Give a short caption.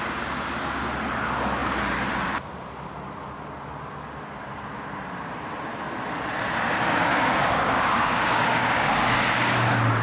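Vehicle running with engine and road noise, swelling and fading.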